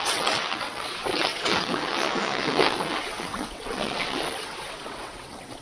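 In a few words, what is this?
water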